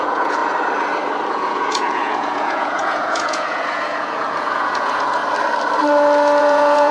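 Sound-fitted model Class 45 diesel locomotive playing its SWD recorded engine sound through an EM1 speaker, running steadily as it approaches, with a single horn note held for about a second near the end.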